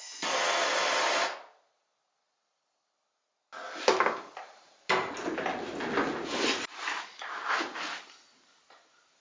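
Propane torch flame hissing steadily for about a second and a half, then shut off; it is heating a copper pipe joint for soldering. After a pause come knocks and clatter, with another loud rushing hiss in the middle.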